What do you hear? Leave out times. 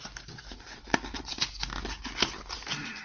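Cardboard box being opened by hand: the tape on its flap peeled and torn, with scratchy tearing and a run of small clicks and knocks from the packaging.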